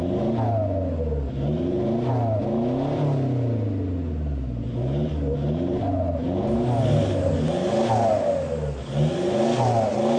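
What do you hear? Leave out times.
2015 Toyota Fortuner's engine revved in repeated short blips through an aftermarket catback exhaust.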